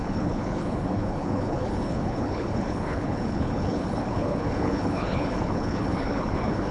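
Evening insects: a steady high trill with faint chirps pulsing about once a second, over a steady low hum of distant town traffic.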